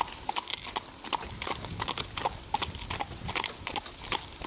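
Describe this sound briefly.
Curly mare's hooves clip-clopping on a paved road in a steady, even rhythm as she pulls a cart.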